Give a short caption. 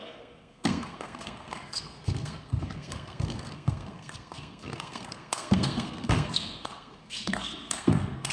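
Table tennis rally: the ball clicking sharply off the bats and table in quick alternation, mixed with heavy thumps of footwork on the court floor.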